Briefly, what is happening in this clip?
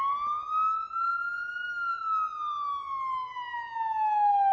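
Police sirens played one after another in sharp cuts. First comes a slow wail that rises and falls.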